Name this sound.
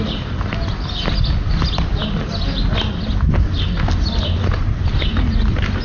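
footsteps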